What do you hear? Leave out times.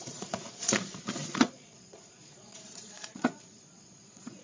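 Wooden pencils and a canvas pencil roll being handled on a wooden desk: fabric rustling with a series of sharp clicks and knocks.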